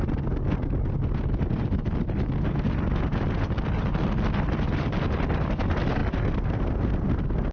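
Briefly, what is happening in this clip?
Boat running fast with heavy wind buffeting the microphone: a loud, even rumbling rush.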